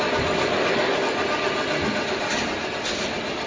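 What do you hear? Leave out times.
Veneer peeling line machinery running: a steady mechanical noise.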